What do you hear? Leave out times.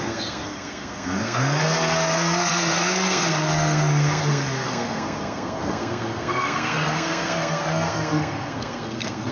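Classic car engines revving up and dropping back again and again as they accelerate, brake and turn through a cone course. First comes a Volkswagen Beetle's air-cooled flat-four.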